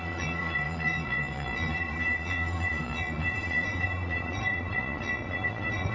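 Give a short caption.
Metra stainless-steel bilevel commuter coaches rolling past close by, their wheels clicking over the rail joints.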